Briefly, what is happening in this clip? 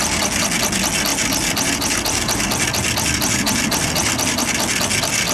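Small toy vertical steam engine with a copper boiler and a brass cylinder running steadily, with a fast, even chuffing rattle and a hiss.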